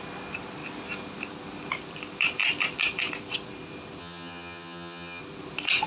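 Small glass lip-tint bottle and its screw cap handled, giving sharp little clicks and taps: a quick run of about eight as the cap is twisted off, and another run of about five near the end as the brush is drawn out.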